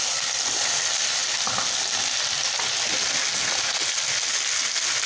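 Chopped bottle gourd frying in hot mustard oil in a kadai: a steady sizzling hiss.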